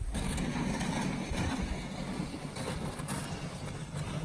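Wind buffeting the microphone: a steady low rumble with a few faint knocks.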